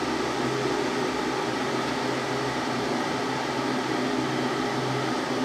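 Electric water heater running, a steady hiss with a faint low hum as the water heats up, short of a full boil.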